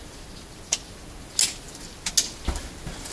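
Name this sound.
tent pole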